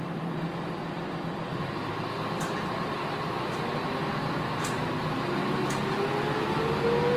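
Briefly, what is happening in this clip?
Diesel railcar heard from inside the passenger cabin as it pulls away and accelerates.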